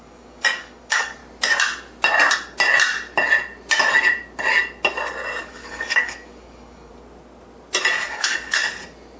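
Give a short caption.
A spoon clinking and scraping against a frying pan in runs of quick taps with short pauses, as ham and pepper filling is scooped out of the pan.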